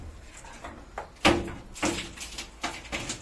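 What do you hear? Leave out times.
Knocks and clatter of an old bus window pane being pushed and worked loose in its metal frame.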